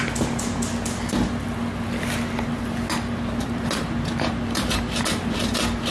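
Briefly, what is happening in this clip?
Light crinkling and small taps as strips of masking tape are peeled and small plastic toys are handled on a wooden board.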